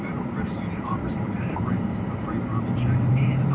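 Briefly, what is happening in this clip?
Road and engine noise inside a moving car.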